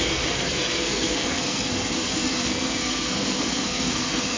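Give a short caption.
Steady jet aircraft turbine noise: an even rush with a thin high-pitched whine, unchanging throughout.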